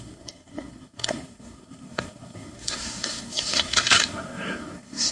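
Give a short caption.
A plastic CD jewel case being handled and turned over.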